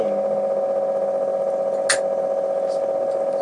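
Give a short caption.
Small loudspeaker submerged in a bowl of water, powered as the voltage is turned up, giving a steady electrical hum of two held tones.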